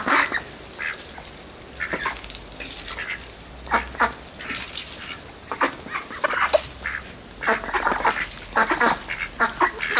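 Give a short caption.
Indian Runner ducks quacking in short, irregular bursts as they feed on scattered grain.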